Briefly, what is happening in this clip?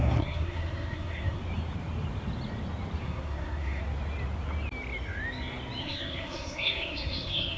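Small birds chirping and singing on a quiet canal bank.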